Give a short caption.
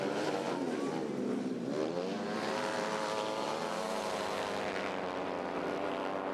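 Several youth speedway motorcycles racing around the track, their engines revving up and down and their pitches rising and falling as the bikes pass.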